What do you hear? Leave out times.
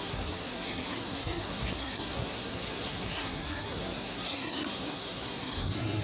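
Roadside bush ambience: scattered short bird chirps over a steady high insect drone.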